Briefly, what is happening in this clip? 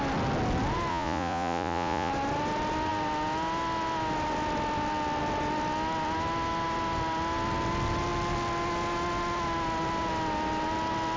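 Tinyhawk 2 Freestyle micro FPV quadcopter's motors whining steadily in flight.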